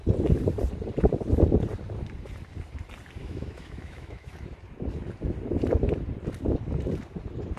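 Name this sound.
wind noise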